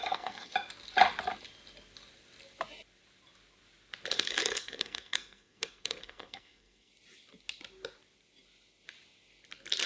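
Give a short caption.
A silicone spatula scrapes and dollops thick whipped chocolate cream into a plastic piping bag, which crinkles in short irregular bursts.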